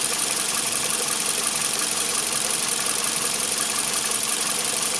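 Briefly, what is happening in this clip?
Steady machine running noise: a constant hum with a high hiss, unchanging throughout.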